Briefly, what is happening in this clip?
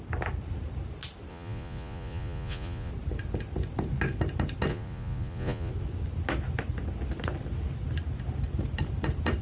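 Light, scattered clicks and taps of small plastic squeeze bottles being handled and touched to slime in a glass bowl as coloured drops are dotted on.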